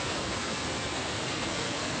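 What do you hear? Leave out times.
Steady rush of a creek cascading over rocks.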